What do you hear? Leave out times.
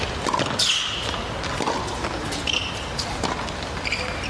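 Tennis balls struck back and forth by rackets in a rally.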